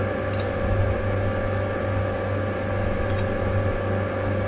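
Computer mouse clicking, a few single clicks about half a second and three seconds in, over a steady low electrical hum.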